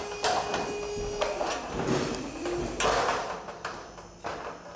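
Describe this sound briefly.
Offset tin snips cutting a Colorbond steel fascia sheet: a run of sharp snips.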